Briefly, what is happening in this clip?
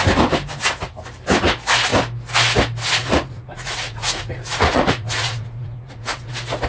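Sneakers stamping, shuffling and scuffing on a concrete garage floor during Bajiquan footwork.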